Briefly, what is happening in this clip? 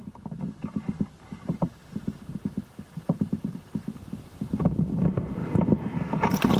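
Wind buffeting the microphone: a gusty rumble that swells and drops.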